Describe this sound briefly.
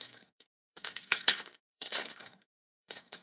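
Foil wrapper of a Pokémon card booster pack crinkling and tearing as it is opened by hand, in a string of short bursts with brief pauses between them.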